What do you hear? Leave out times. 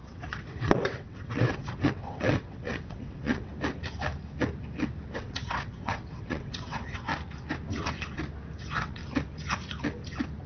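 Frozen ice being bitten and chewed: a dense run of sharp crunches and cracks, with a few louder snaps.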